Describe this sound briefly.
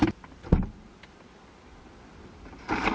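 Muffled knocks and thumps on a car's body, heard from inside the cabin as things are handled at the rear of the car.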